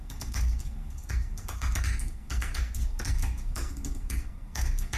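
Typing on a computer keyboard: quick, irregular keystrokes, with a few stronger strokes near the end.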